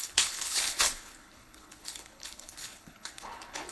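Foil wrapper of an Upper Deck Allure hockey card pack being crinkled and torn open, with two sharp rips about half a second and a second in, then softer crinkling of the foil.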